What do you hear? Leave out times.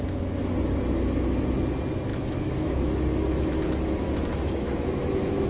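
Bus engine and driveline heard from inside the passenger saloon while under way, the engine note rising as it pulls through the gears.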